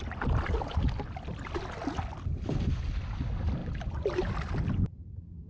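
Wind buffeting the microphone over the splash and lap of water around a kayak on open water. The sound cuts off abruptly about four and a half seconds in, leaving a quiet low steady hum.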